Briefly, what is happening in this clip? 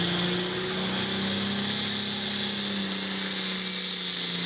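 John Deere 4255 super farm pulling tractor's diesel engine at full throttle under load.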